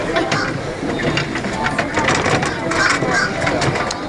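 Background chatter of several people talking at outdoor tables, with scattered light clicks and knocks.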